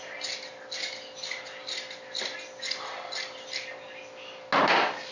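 Fibreglass cloth being handled and worked into a mould, with short scratchy strokes about twice a second, then one louder rustling burst near the end.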